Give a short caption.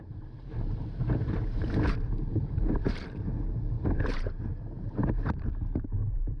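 Shallow whitewater rapids rushing over rocks right at the microphone, with a heavy low rumble.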